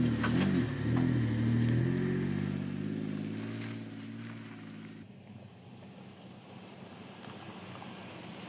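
Nissan Patrol 4WD's engine revving up and down as it crawls over a rocky dirt track, with stones clicking and crunching under the tyres, fading as it pulls away. About five seconds in, the sound changes abruptly to a faint engine against outdoor background noise.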